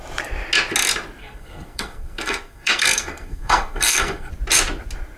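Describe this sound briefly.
Ratchet wrench working 13 mm bolts, a run of short rasping strokes at irregular intervals.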